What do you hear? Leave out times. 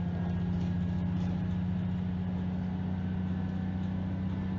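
KiHa 75 diesel railcar running along the line, heard from the driver's cab.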